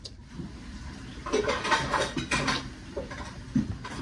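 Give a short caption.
Close-up wet eating sounds.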